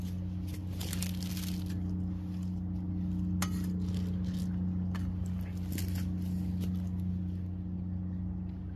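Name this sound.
tableware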